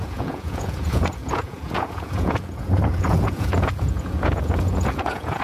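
A vehicle driving slowly over a rough dirt road: a steady low rumble with irregular knocking and rattling on top.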